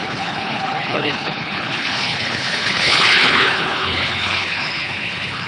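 Road traffic noise with a steady background rumble; about two and a half seconds in, a passing vehicle's tyre and engine noise swells and then fades.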